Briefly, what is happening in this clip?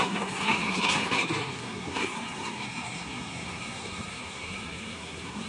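Volvo tracked hydraulic excavator's diesel engine running steadily, with several bursts of broken stone clattering and scraping as the bucket digs rock and dumps it into a steel tipper body.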